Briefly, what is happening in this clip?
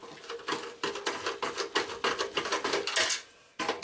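Screwdriver backing out the motherboard screws in an HP Compaq Pro 4300's steel chassis.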